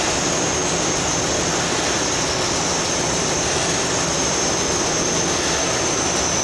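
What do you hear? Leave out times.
Small electric motors in a found-object sound sculpture running continuously: a steady whirring noise with a high, slightly wavering whine over it.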